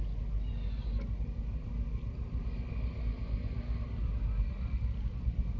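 Steady low outdoor rumble, with a faint thin high tone held for a couple of seconds in the middle.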